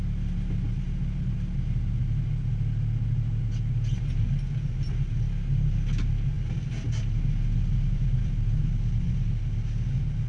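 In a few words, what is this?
truck engine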